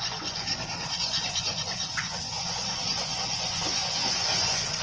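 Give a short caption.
Semolina puris (golgappe) deep-frying in hot oil in a steel kadhai: a steady sizzling with a fine crackle throughout.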